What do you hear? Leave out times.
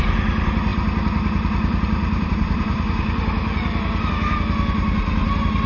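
Can-Am Outlander ATV engine running steadily as it winches a swamped side-by-side out of a river.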